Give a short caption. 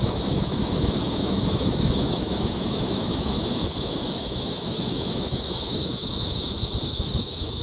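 Wind buffeting the phone's microphone in uneven low rumbling gusts, over a steady high-pitched drone of insects in the trees.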